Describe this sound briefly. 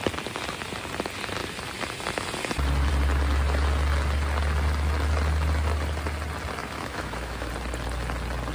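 Steady spring rain falling and pattering on surfaces, a dense, even hiss of drops.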